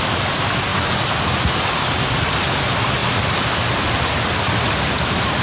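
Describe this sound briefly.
Heavy rain pouring down steadily.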